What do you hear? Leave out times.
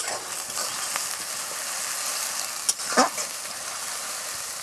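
Chopped onions sizzling in hot oil in a metal kadai as they fry.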